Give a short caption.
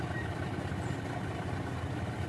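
Truck diesel engine running steadily at low revs as a Mitsubishi Fuso Canter creeps through slick mud.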